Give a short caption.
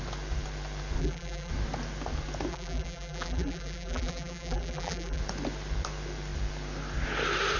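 Computer keyboard being typed on: light, irregular key clicks.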